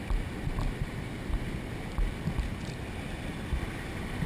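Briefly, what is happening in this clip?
Kayak being paddled: irregular knocks and splashes as the paddle dips and touches the boat, over a steady faint hiss of water.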